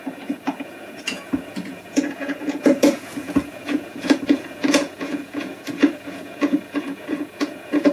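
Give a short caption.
Hand screwdriver driving Phillips screws back into the plastic volute housing of an Oase Aquarius Fountain pond pump.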